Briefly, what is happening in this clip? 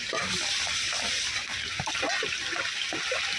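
Steady rain hissing onto a pond, with irregular splashes and knocks as a metal pot and plate are rinsed in the water.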